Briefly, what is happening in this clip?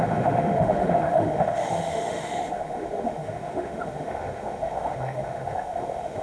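Scuba diver breathing through a regulator underwater: each breath brings a short hiss and a bubbling rumble of exhaled air, about five breaths at a slow, even pace.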